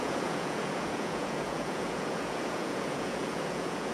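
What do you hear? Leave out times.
Ocean surf breaking on a beach: a steady, continuous wash of waves.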